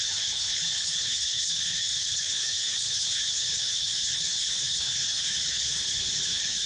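Steady, loud, high-pitched insect chorus drone, unbroken, over a low rumble.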